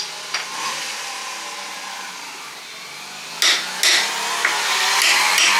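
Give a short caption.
Scattered metal knocks and clicks at the rusted, penetrant-soaked lower control arm bolt of a 1989 Honda Civic.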